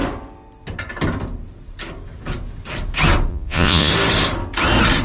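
Cordless impact wrench running in about seven short bursts, one lasting about a second near the middle, as it runs in the bolts holding a car's front subframe to the body.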